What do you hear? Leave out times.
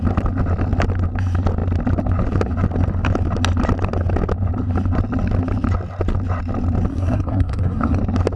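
Mountain bike riding down a dirt singletrack, heard through a camera mounted on the bike: a steady low rush of wind and rolling noise, with constant rattling and sharp clicks as the bike goes over the trail.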